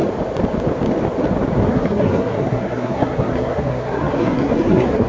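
Motorcycle engine running at low road speed, with wind rushing over the microphone.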